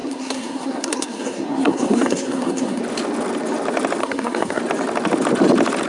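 Ratchet wrench clicking rapidly as the alternator's mounting stud is run in, with a sharper knock about one and a half seconds in.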